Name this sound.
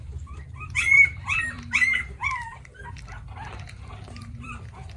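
puppy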